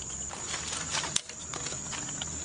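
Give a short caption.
A steady high-pitched insect drone with scattered clicks and crackles.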